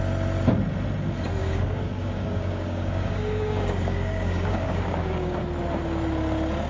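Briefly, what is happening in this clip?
GEHL 5635 SX skid steer loader's diesel engine running steadily as the machine drives and turns on gravel, with shifting whine over the engine note.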